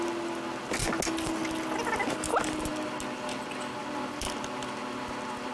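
Metal-on-metal clicks and a short rising squeak as thumb screws are turned in by hand to hold a bearing-puller support plate on the engine case: a sharp pair of clicks about a second in, the squeak near the middle, and one more click about four seconds in.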